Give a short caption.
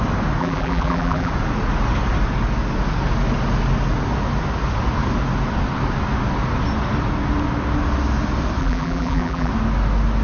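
Steady city road traffic: a continuous rumble and hiss of passing vehicles on a busy street.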